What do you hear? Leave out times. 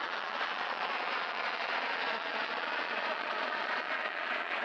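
Boeing 777's twin turbofan engines running as the jet taxis.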